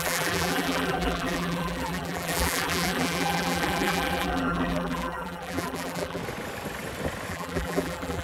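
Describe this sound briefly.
Iseki TH26 compact tractor's diesel engine idling.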